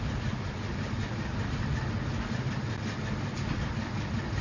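Steady low rumble of a passenger train running, heard from inside the coach, with a few faint clicks about three seconds in.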